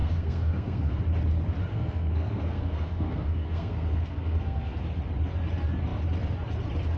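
Steady rumble of a moving train heard from inside the carriage: wheels running on the rails with a strong low hum under a dense rushing noise.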